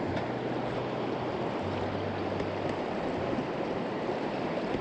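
River water rushing steadily around a wading angler, a loud, even hiss.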